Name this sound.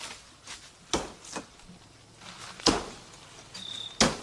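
knocks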